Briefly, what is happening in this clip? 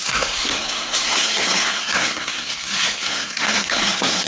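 A black paper mailer bag being torn and crumpled by hand as a box is worked out of it: a continuous run of crinkling and crackling with many small crackles.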